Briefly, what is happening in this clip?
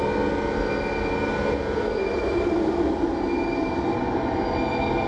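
Dark industrial drone played loud.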